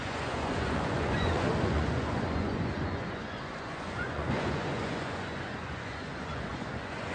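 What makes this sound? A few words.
ocean waves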